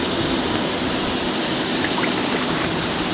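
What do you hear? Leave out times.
Steady wash of water along a kayak's hull as the boat moves through the lake, an even noise with no beat or rhythm.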